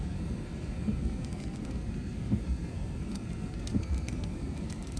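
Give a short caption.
Car driving on a rain-soaked road, heard from inside the cabin: a steady low rumble of tyres and engine with the hiss of wet pavement. Light scattered taps of raindrops hit the windshield.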